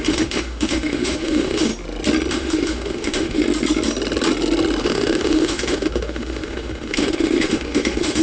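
Two Beyblade Burst tops, Zillion Zeus I.W. and Holy Horusood, spinning together in a plastic stadium: a steady whir with rapid clicking and clattering as their layers knock against each other. The clicking thins out briefly about five and a half seconds in, then picks up again.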